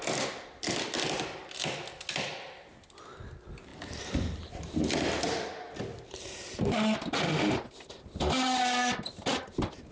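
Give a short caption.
Cordless oscillating multi-tool buzzing in short runs as it cuts through the corners of a plywood subfloor. Between the runs come irregular cracks, knocks and thuds of the cut plywood being broken loose and pulled out.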